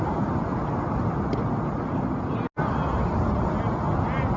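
Steady outdoor background noise at a ballfield, with one sharp click about a second in and a short call-like blip near the end. The sound cuts out completely for an instant just past the middle.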